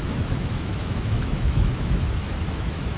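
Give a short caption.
Steady heavy rain falling, with low rolls of thunder that swell and fade several times.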